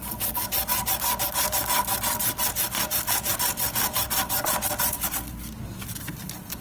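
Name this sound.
sandpaper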